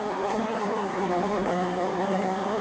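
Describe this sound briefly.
Honey bee swarm buzzing at close range: a dense, steady hum of many wingbeats that wavers slightly in pitch, as the swarm clusters on and moves into a hive box.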